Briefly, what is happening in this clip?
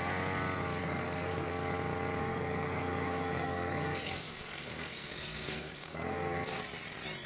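Backpack brush cutter's petrol engine running and spinning a grinding disc on the cutter head.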